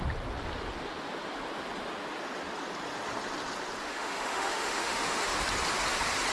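Wind rumbling on the microphone for about a second and a half, then easing into a steady rushing hiss.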